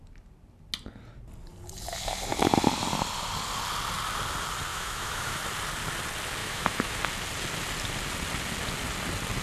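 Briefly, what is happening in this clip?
Coca-Cola poured from a can into a glass mug.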